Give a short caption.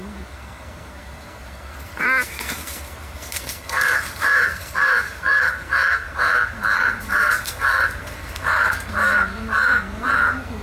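Crows cawing during a fight.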